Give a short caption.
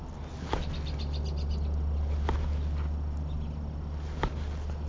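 Three sharp clicks of hands handling a spinning reel and a soft-plastic worm rig, over a steady low rumble.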